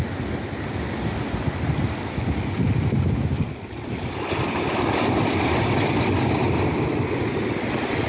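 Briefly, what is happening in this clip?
Sea surf washing steadily, with wind rumbling on the microphone.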